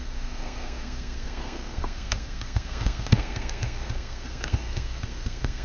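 Steady hiss and low hum of background noise, with scattered short clicks and taps, the strongest about two and three seconds in.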